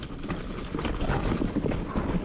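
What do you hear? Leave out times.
Marin Rift Zone 3 full-suspension mountain bike descending a forest singletrack: tyres rolling over leaf litter and roots, with frequent knocks and rattles from the bike.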